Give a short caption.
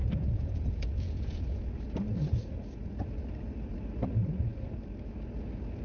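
Camper van driving on a wet road, heard from inside the cab: a steady low engine and road rumble.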